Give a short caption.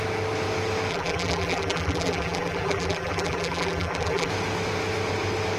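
Steady, loud drone of running machinery with a constant hum tone that does not change.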